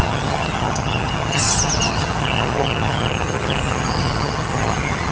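Small songbirds chirping in quick, short repeated notes, loudest in the middle of the stretch, over a steady low outdoor background rumble.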